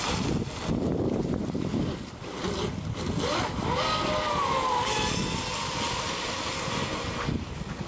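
Battery-electric RC speedboat running at full speed on a 4S LiPo: a motor whine that rises and then falls in pitch as the boat passes close, about three and a half seconds in, with wind rumble on the microphone.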